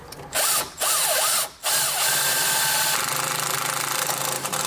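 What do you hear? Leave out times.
Milwaukee M18 cordless impact driver driving a self-tapping screw through a ground wire's ring terminal into bare sheet metal.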